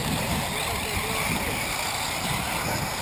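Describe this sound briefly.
Wind buffeting the microphone, with the faint whine of 1/8-scale electric RC off-road buggies rising and falling as they run on the track, and distant voices.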